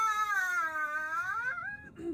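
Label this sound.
human voice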